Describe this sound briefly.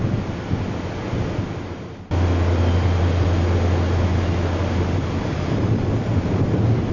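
Wind buffeting the microphone.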